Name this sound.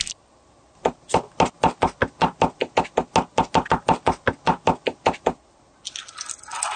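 plastic bag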